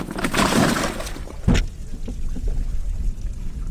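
Water splashing and pouring as a live bass is lowered into a plastic weigh-in bag, with one sharp knock about one and a half seconds in.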